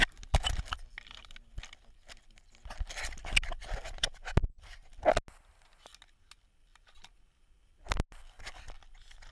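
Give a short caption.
Close handling noise: irregular rustling, scraping and clinking of gear.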